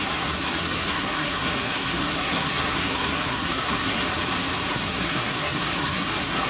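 Steady mechanical drone of a running motor, with a constant low hum that does not change.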